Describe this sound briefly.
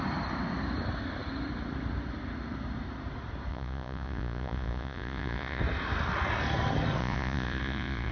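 Passing motor vehicle traffic.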